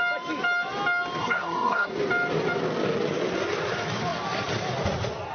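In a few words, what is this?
horn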